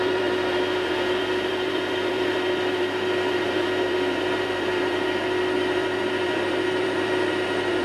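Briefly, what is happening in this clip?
Metal lathe running and turning a metal shaft, a steady machine whine with a few held tones over the hiss of the cut.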